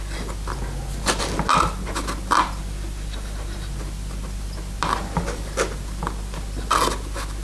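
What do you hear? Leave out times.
Hands tying a knot in the tensioning thread of a wooden frame saw: faint rubbing and scratching of fingers and thread, with a scattering of sharp clicks.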